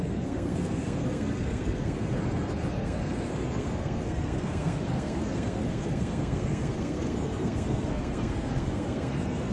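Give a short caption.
Fast white water rushing through a dam spillway: a steady, unbroken rush of water.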